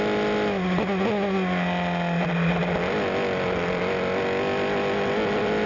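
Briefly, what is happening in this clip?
Single-seater race car engine at high revs on a flying lap, its pitch climbing and stepping as the gears change.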